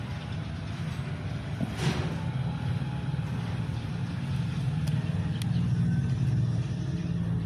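Steady low motor hum, with a brief rustle about two seconds in.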